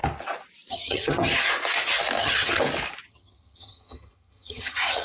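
Page of a large hardback picture book being turned: a paper rustle lasting a couple of seconds, with a few light clicks of handling before it and a shorter rustle near the end.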